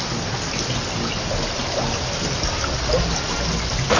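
River water running, a steady rushing. About four seconds in it jumps to a louder, closer rush.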